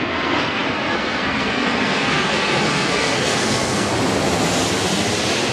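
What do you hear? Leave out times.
Boeing 777-300 airliner's twin jet engines on landing approach.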